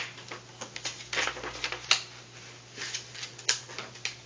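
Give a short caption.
A sheet of paper being folded and creased by hand on a tabletop: faint, irregular rustles and soft taps.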